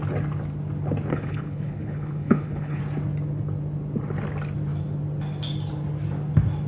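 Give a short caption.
Raw chicken pieces being rubbed and squeezed by gloved hands in a plastic basin with a little vinegar: wet squelching and sloshing with scattered soft clicks. A steady low hum runs underneath.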